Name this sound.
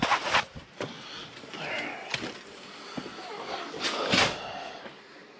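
door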